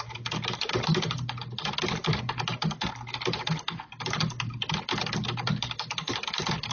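Typing on a computer keyboard: a quick, dense run of key clicks with a few short pauses, over a low steady hum.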